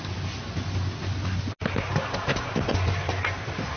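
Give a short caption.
Irregular knocks, thuds and rustling of hand work on a wooden pole frame: poles being handled and lashed together, with feet moving on dry ground.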